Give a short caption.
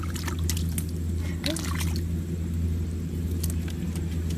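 Hands and feet sloshing and splashing in shallow muddy water in a few short bursts, over a steady low mechanical hum.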